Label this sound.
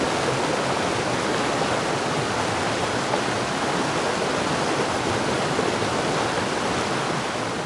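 stream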